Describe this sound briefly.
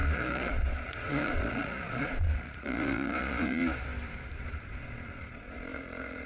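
2015 Honda CRF450R's single-cylinder four-stroke engine on a motocross track, heard from a helmet-mounted camera. The revs climb and fall in repeated bursts of throttle, with quieter stretches between them and low thuds underneath.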